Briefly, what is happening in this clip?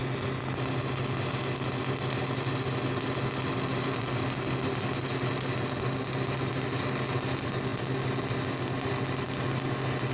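Steady crackling sizzle of a stick-welding arc as a 7018 low-hydrogen electrode is run along a butt joint on steel plate, with a steady low hum underneath.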